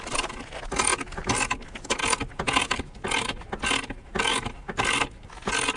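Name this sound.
ratchet wrench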